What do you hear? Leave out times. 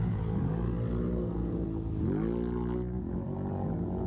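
ATV engines revving hard in a mud bog, their pitch rising and falling as the quads churn and spin through deep mud.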